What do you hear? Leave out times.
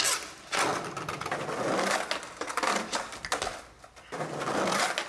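Skateboard wheels rolling over concrete bowls and ledges, with scraping on the edges and sharp snaps, clacks and landing slaps of tricks, in a run of short clips that start and stop abruptly.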